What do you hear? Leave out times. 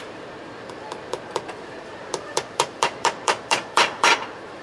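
Cobbler's hammer striking a boot held on a shoe last: a few scattered light taps.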